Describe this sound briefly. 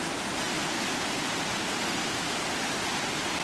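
Krimml Waterfalls: a steady rushing roar of heavy falling water.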